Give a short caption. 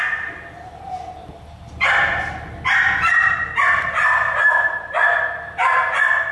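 Newborn American Staffordshire Terrier puppies squealing and whimpering while nursing.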